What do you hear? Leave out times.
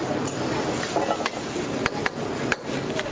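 Stir-frying in a wok: a metal wok spatula scrapes and clanks against the pan over a steady sizzle of frying chicken, cabbage and rice, with many sharp clinks throughout.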